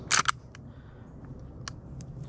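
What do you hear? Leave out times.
Sharp clicks and knocks from handling a shotgun.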